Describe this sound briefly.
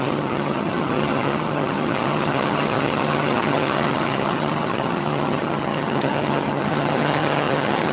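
Steady rumble of a vehicle driving slowly, an even noise of road and engine with no break, and a few faint clicks scattered through it.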